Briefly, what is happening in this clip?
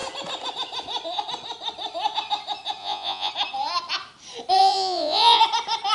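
Baby belly-laughing.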